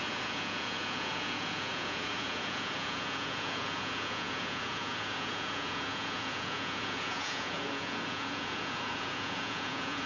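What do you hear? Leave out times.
Olive oil mill machinery running with a loud, steady hum and whir.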